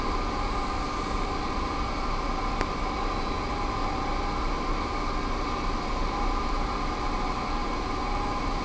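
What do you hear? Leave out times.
Blade Nano QX micro quadcopter's motors and propellers buzzing steadily in flight, the pitch wavering up and down as the throttle changes.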